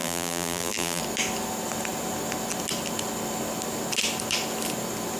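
A handful of brief, sharp plastic clicks and handling noise as an HDMI cable's plug is fitted into the HDMI socket of an MHL adapter.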